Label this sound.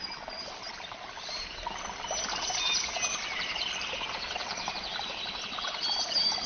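waterfall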